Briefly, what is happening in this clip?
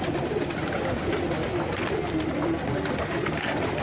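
A flock of domestic pigeons cooing all together without a break.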